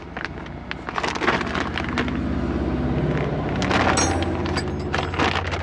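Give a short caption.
Clear plastic bag around a new timing belt crinkling and crackling as it is handled, over the low steady hum of a vehicle running.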